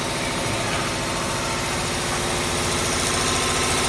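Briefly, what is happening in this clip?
Six-spindle CNC needle winding machine running, winding brushless motor stators.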